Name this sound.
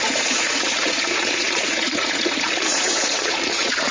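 water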